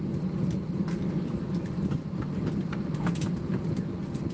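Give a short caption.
Steady low rumble of an airliner cabin before takeoff, with a few faint clicks scattered through it.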